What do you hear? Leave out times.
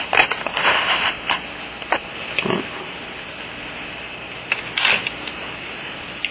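Handling noise from fingers on a handheld camera and the loose circuit board and LCD panel of a disassembled tablet.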